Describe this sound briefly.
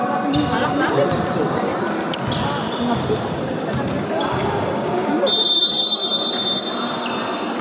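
Indoor volleyball match in an echoing sports hall: spectators and players shouting and talking, with thuds of the ball being struck.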